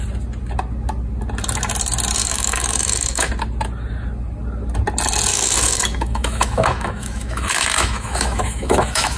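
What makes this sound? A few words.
tape runner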